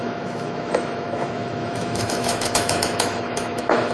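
Small metallic clicks and ticks from hands handling the partly disassembled Weihrauch HW100 air rifle action, with a run of light ticks in the middle and one sharper click near the end, over a faint steady hum.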